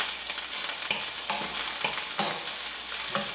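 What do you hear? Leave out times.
Diced beef loaf sizzling in a nonstick frying pan while a wooden spatula stirs it, with irregular scrapes of the spatula against the pan over the steady frying hiss.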